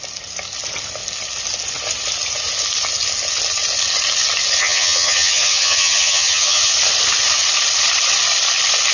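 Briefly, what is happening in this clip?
Hot grease sizzling and bubbling in a cast-iron pot on a gas burner.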